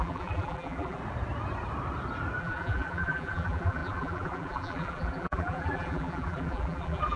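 Emergency-vehicle siren wailing, its pitch slowly rising and falling, over a steady low rumble. The sound cuts out for an instant about five seconds in.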